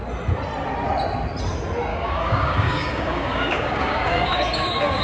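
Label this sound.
basketball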